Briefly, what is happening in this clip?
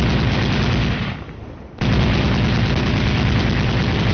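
Air-cooled Browning .30-caliber machine gun firing two long sustained bursts.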